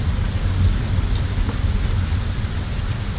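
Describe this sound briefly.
Heavy summer thunderstorm rain falling steadily, with sharp ticks of drops striking nearby surfaces.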